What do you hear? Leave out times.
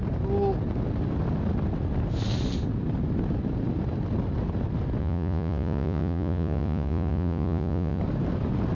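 Steady rush of airflow buffeting a camera microphone mounted on a hang glider in flight.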